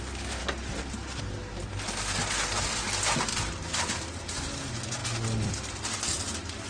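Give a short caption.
Vegetables sizzling in a hot frying pan, a steady hiss, with plastic noodle packaging crinkling as it is handled and torn open.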